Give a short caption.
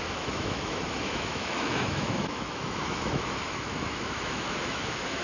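Ocean surf washing over a rocky shoreline, mixed with wind buffeting the microphone in a heavy low rumble.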